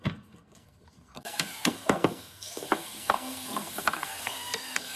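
A few light clicks of pine slats being fitted together by hand. About one and a half seconds in, louder background noise sets in with a run of sharp, irregular knocks of a hammer tapping on wood.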